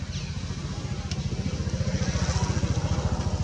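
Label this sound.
vehicle engine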